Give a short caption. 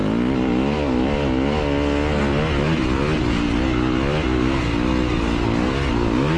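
Yamaha YZ250F single-cylinder four-stroke dirt bike engine, heard from on the bike, revving up and down over and over as it is ridden through the gears on a sandy trail.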